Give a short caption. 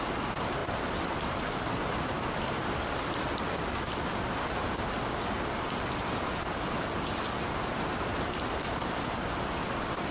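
Steady rain: an even hiss of falling rain with many small, sharp drop ticks scattered through it.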